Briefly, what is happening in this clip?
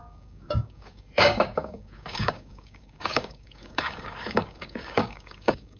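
Metal cookware and utensils in use. First the scrape and slosh of cheese sauce being poured out of a stainless steel saucepan onto macaroni.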